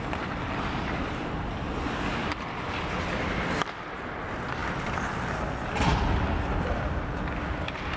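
Ice hockey play: skate blades scraping and carving on the ice under a steady arena din, with a few sharp stick-and-puck or board knocks.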